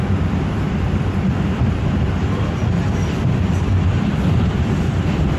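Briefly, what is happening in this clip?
NYC Subway R142 car running along the track, heard from inside the car: a steady rumble of wheels on rail.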